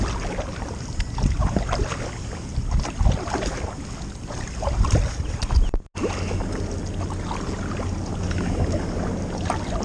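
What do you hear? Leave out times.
Kayak paddle strokes splashing and dripping as the kayak moves over calm water.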